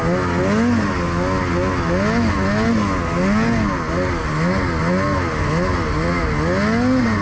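Snowmobile engine revving up and down over and over, its pitch rising and falling roughly every second as the throttle is worked on and off, over a steady rushing noise.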